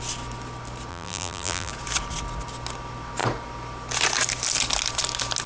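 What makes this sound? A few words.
card pack wrapper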